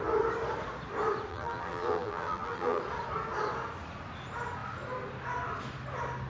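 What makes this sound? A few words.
dog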